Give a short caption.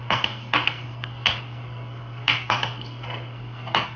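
Plastic Expo dry-erase markers being flipped and landing on a hard, polished tabletop.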